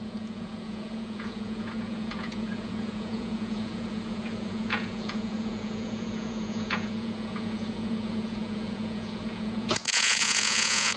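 MIG welder running: a short weld of about a second, a loud hissing burst near the end that starts and stops sharply, tacking a steel rod onto a bolt held in the ground clamp. Under it is the welding machine's steady hum, with a few light clicks of the rod being handled and set against the bolt beforehand.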